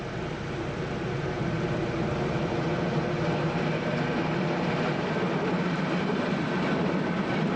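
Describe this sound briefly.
Freight train with a diesel locomotive approaching and passing over a level crossing.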